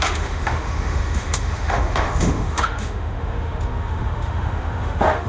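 Vehicle engine idling with a steady low rumble, with scattered sharp clicks and knocks over it, the loudest about five seconds in.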